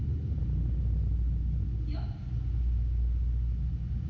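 A loud, steady low rumble, with one short voice call about two seconds in.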